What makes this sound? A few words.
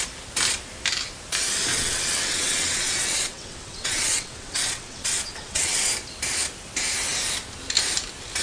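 scraping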